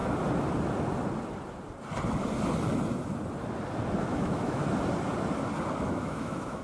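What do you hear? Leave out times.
Ocean surf: waves breaking and washing in.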